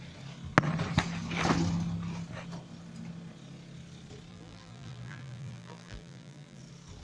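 1999 Mid Western hydraulic passenger lift in motion: a steady low hum. About a second in there are two sharp clicks and a brief rushing noise, and the hum drops away near the end as the car comes to a stop.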